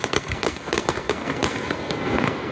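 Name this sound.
fireworks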